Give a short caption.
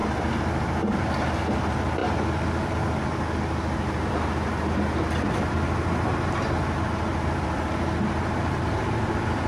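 Heavy diesel engine of earthmoving machinery running steadily.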